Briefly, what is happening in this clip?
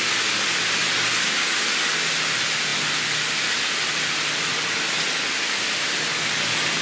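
Steady hiss with a faint low hum underneath that shifts in pitch a few times, from an N scale JR 313 Series model train running along the layout's track.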